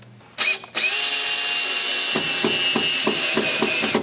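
Cordless drill driving a screw into a wooden stand support: a short burst, then a steady run of about three seconds, with a regular ticking in its second half.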